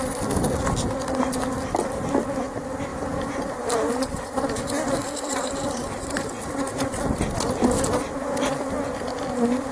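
Honeybees buzzing around an open hive: a steady, many-voiced hum whose pitch wavers as bees fly past close by. A few light clicks and knocks come from the wooden frames being handled.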